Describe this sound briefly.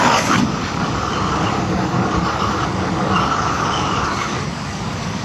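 Portable pressure washer running.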